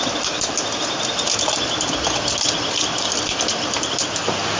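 Hands crinkling and tearing open the foil wrapper of an Esbit solid fuel cube: irregular small crackles and clicks.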